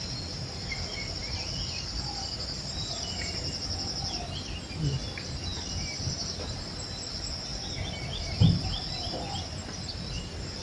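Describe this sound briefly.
Insects trilling steadily in high grass and scrub.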